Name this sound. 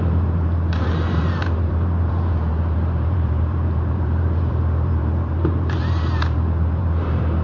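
cordless drill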